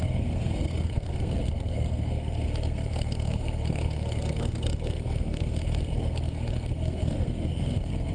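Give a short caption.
2009 Ural Patrol sidecar motorcycle's air-cooled flat-twin engine running steadily at a constant cruising pace, with a steady haze of road and wind noise over it.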